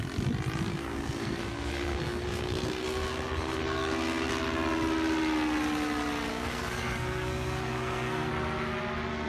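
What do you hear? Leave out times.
Paramotor engine and propeller running, its pitch and loudness sliding up and down several times.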